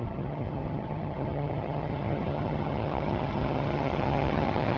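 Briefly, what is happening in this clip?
JR Kyushu 305 series electric train pulling into an underground station.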